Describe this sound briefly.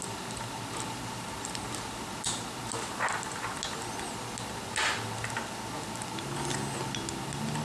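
Small sharp metallic clicks of a lock pick working the pins of a CompX Ace II tubular lock core held under tension by a Sparrows Mantis tension tool. About ten clicks come at irregular intervals.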